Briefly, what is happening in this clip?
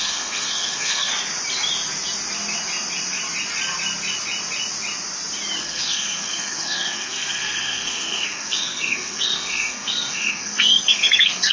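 Orange-headed thrush singing.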